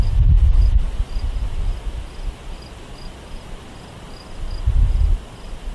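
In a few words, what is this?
cricket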